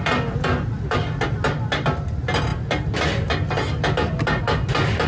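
Metal spatulas striking and scraping on a large iron tawa griddle as fish katakat is chopped and tossed: irregular sharp metallic clacks, a few a second and quicker near the end, over a steady low hum.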